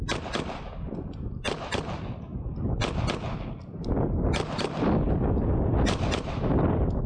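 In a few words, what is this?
pistol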